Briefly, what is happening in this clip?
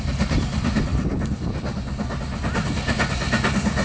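Steam locomotive hauling a train towards the listener, its running rumble and exhaust growing steadily louder as it draws near.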